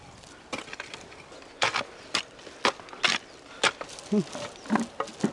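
Hoe chopping into loose soil, a series of irregular sharp strikes about half a second to a second apart.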